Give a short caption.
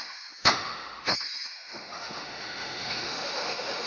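Chain-link fence weaving machine running.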